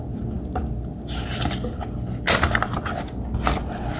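A page of a thin picture book being turned by hand: quiet paper rustling, with one sharp flap about two and a half seconds in as the page goes over, then a few small ticks.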